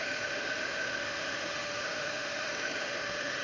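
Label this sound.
hair dryer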